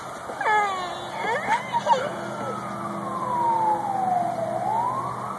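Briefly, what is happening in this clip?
An emergency vehicle siren wailing.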